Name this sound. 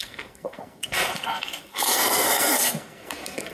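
noodle slurping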